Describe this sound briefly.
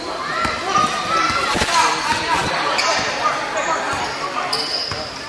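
A basketball being dribbled on a hardwood court during live play in a large indoor gym, with players' and spectators' voices in the background.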